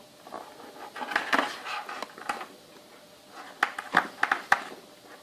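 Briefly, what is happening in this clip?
Small clicks and rustles as cables and a small camera are handled on a table.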